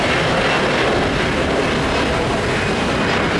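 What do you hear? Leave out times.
Airbus A321's two CFM56 turbofan engines climbing out after takeoff: a loud, steady rumble with a faint steady whine above it.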